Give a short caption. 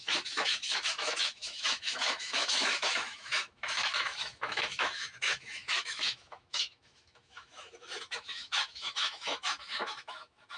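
Sheet of sublimation transfer paper being handled and trimmed.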